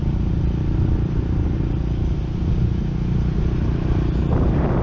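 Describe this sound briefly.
Small motorcycle engine running steadily while riding along a road, with wind noise on the microphone.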